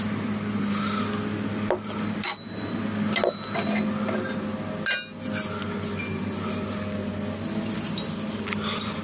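Pieces of a cut-open refrigeration filter drier (its desiccant core and rusty steel parts) handled and set down on a wooden board: four sharp clinks and taps in the first half, the loudest about two and three and a half seconds in, over a steady low hum.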